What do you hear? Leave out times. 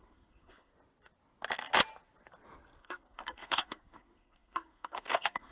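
Shotgun being handled and loaded: a series of sharp metallic clicks and clacks.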